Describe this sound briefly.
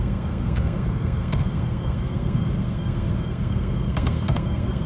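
Laptop keyboard keys pressed one at a time as a Wi-Fi password is typed.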